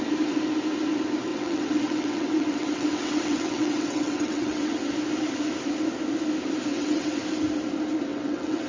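Electric fan running with a steady hum, under a soft hiss as caustic soda is poured into a tray of hot water and dissolves.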